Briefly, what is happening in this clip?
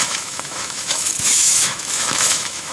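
Hands scooping, squeezing and crushing a pile of powdered gym chalk with small chunks in it.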